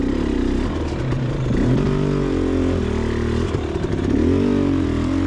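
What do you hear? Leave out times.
KTM 300 XC two-stroke single-cylinder dirt bike engine revving up and down in short blips.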